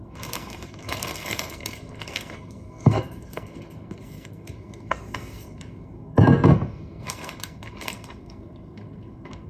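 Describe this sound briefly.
A spatula scraping and knocking against a stainless steel mixing bowl while cream cheese icing is scraped into a plastic bag, with the bag crinkling. A few sharp knocks stand out.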